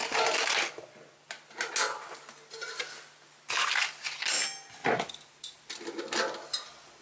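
Metal clicks and clinks, irregular and a few at a time, from the parts of a bearing press tool being handled and fitted on a bicycle rear hub's axle as its T-handle is slid on and the press is threaded together.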